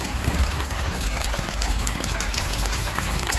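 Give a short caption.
Steady rain falling on a street.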